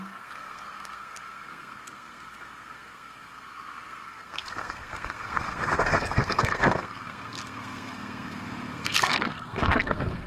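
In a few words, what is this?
water splashing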